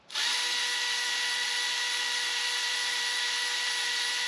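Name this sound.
power tool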